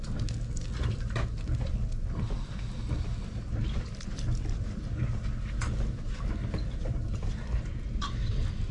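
Wet clay squelching and tapping under a potter's hands as a tall form is shaped on a turning wheel, with scattered small clicks over a steady low rumble.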